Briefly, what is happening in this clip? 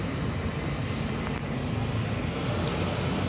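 Moving bus: the engine runs steadily under loud rushing wind and road noise, heard through an open side window of the passenger cabin.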